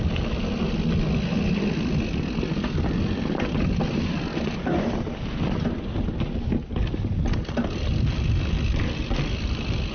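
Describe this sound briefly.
Canyon Torque mountain bike being ridden, heard from the bike: a steady rush of wind over the microphone and tyres rolling over gravel and dirt.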